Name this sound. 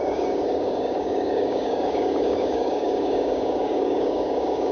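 RC truck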